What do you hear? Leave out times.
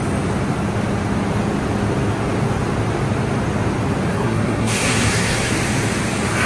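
MBTA Orange Line subway train at an underground platform, running with a steady low hum.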